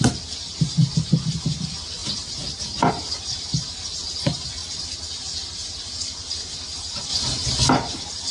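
Chef's knife slicing through a raw potato and knocking down onto a cutting board, with a few sharp chops (loudest at the start, about two and a half seconds in, and near the end) and lighter taps between.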